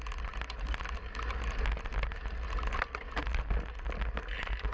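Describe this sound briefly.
Cyclocross bike ridden hard over bumpy grass and gravel, heard from a handlebar-mounted camera: a continuous dense clatter and rattle of the bike and camera mount over the rough ground, tyres on turf, and a steady low rumble.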